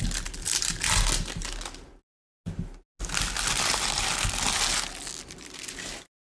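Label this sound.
card pack wrapper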